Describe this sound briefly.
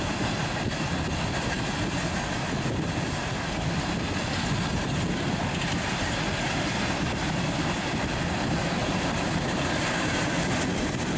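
An empty BNSF coal train's cars rolling past at close range, steel wheels running on the rails in a steady, loud rush.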